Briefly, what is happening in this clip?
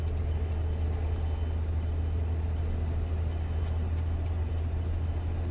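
Steady low drone of a semi-truck's engine and road noise heard inside the cab while driving on the highway.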